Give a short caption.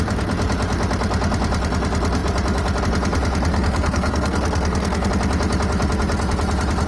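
Motorboat engine running steadily close by, with a fast, even knocking beat.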